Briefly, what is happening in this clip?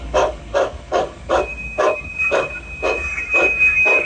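Sound decoder of a large-scale model steam locomotive playing steady steam chuffs as the engine runs.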